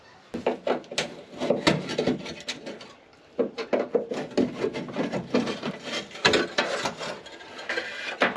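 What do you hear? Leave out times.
Hand work on a molded plastic bathroom wall and its old hardware: irregular scraping and rubbing with many sharp clicks and knocks as fittings are pried loose and screws are turned out with a flat-blade screwdriver.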